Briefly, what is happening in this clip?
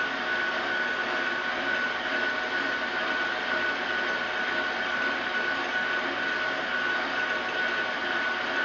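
Metal lathe running steadily with a high, even whine, while a strip of emery cloth is held against the spinning steel part to polish it.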